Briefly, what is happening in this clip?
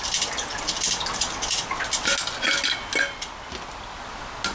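Kitchen prep: a kitchen knife knocks on a plastic cutting board and utensils and a plastic colander are handled in scattered clicks and knocks.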